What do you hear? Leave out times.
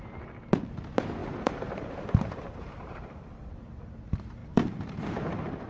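Aerial fireworks bursting overhead.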